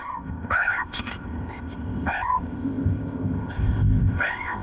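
Four short meows, each rising in pitch, about a second or more apart, over a steady low hum.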